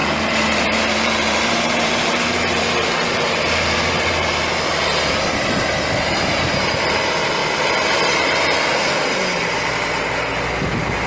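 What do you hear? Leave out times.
Ford TW-20 tractor's 6.6-litre six-cylinder diesel engine running.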